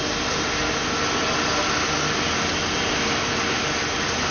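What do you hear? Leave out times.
Steady rushing hiss of a fire hose spraying water onto a burning car, with steam boiling off, over a steady hum.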